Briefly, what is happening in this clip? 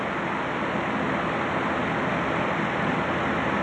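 A steady rushing hiss with no tones or clicks in it, slowly growing a little louder.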